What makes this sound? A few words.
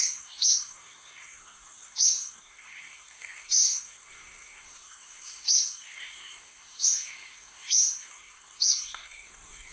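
bird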